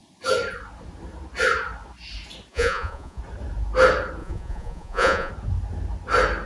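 A woman's short, faint breaths out, about six of them at a steady pace of roughly one a second, in time with repeated prone back-extension lifts.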